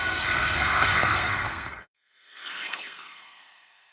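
A loud hiss of noise as the pop track's beat drops out, cut off abruptly about two seconds in. After a short silence a swishing whoosh transition effect swells and then fades away.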